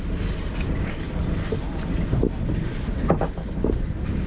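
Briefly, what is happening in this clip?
Fishing boat's engine running steadily, with wind buffeting the microphone and scattered knocks and clatter on deck.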